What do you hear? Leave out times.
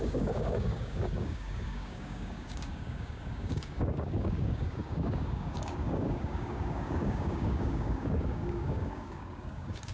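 Modified cars pulling away one after another on a wet road, engines revving up and falling away as each one passes.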